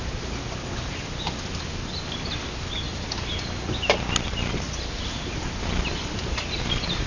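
Small birds chirping in short, scattered high calls over a steady low hum, with one sharp click about four seconds in.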